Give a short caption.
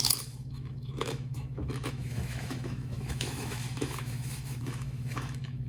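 Close-up crunching and chewing of seasoned fried tortilla chips loaded with a chicken dip: many short, sharp crunches.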